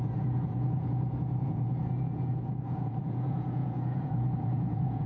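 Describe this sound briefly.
Large boat's engines running with a steady low drone that holds its pitch throughout.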